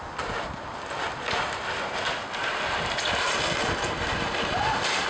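A couple of sharp knocks, then a red plastic sled sliding and scraping over an iced-over driveway. The rough scraping grows louder about two and a half seconds in as it picks up speed.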